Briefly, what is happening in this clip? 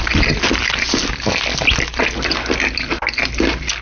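Close-miked crunching and chewing of Korean fried chicken, sauced yangnyeom and cheese-powdered Bburinkle, with many small crackles of the crisp coating.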